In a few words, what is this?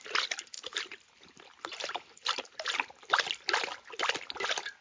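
dog drinking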